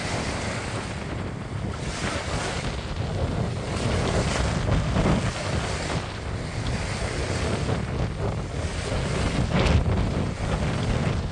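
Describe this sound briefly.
Small wind-driven waves lapping and washing onto a lake shore, with gusty wind buffeting the microphone.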